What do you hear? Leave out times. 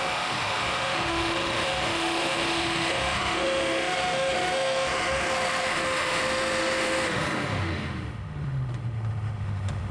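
Pickup truck engines at full throttle in a truck pull, held at high steady revs while dragging a weighted pulling sled.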